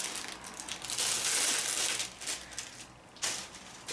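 Clear plastic bag crinkling and rustling as it is handled, with small lipstick tubes inside knocking against each other. The loudest rustle comes about one and a half seconds in, with a shorter one near the end.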